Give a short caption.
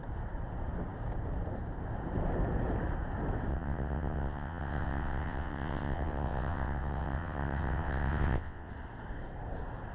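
A motor vehicle running steadily: a low engine hum under loud rushing noise.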